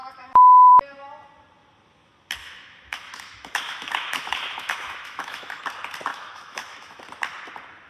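A censor bleep, one loud steady high beep about half a second long, cuts over a short spoken line about half a second in. From nearly two and a half seconds in, a group of people clap, a dense patter of many hand claps.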